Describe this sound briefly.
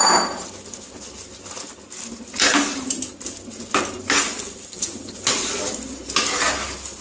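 Soya chunks tipped from a plastic bowl into a non-stick pan of sauce.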